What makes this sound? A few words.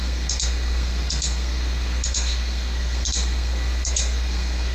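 computer mouse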